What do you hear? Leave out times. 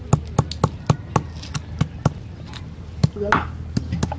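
Stone pestle pounding sliced onions on a grooved stone grinding slab (shil-pata), crushing them for a curry paste.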